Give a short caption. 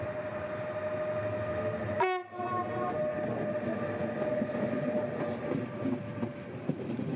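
Passenger train pulling in along a station platform.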